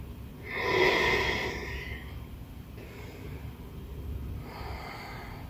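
A woman breathing deeply, faint: a longer, louder breath starting about a second in, then a quieter one near the end.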